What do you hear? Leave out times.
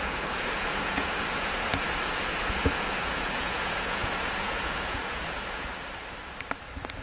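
Steady rushing of waterfall cascades swollen by heavy rain.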